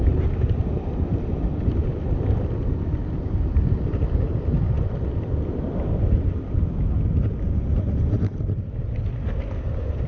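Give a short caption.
Wind buffeting the microphone and a steady low rumble from an electric wheelchair handbike attachment riding over a rough grass track, with light scattered rattles.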